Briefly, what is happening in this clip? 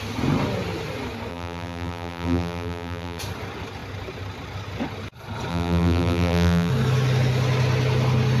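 Heavy diesel engine of a bulldozer or dump truck running steadily, its pitch dipping and rising several times as the revs change.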